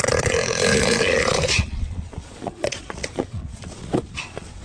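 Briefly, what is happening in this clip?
Elephant seals calling while the bull mounts the cow.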